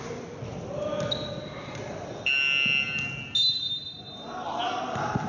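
Basketball game in an echoing sports hall: a referee's whistle gives one sharp, steady blast about two and a half seconds in and a short second peep about a second later, over the bounce of the ball and players' voices.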